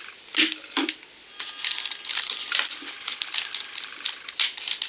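Cardboard flap of a shipping box being pulled and torn open by hand, with crinkling of plastic wrap. Irregular crackles and scrapes, with sharp snaps about half a second in and again near the end.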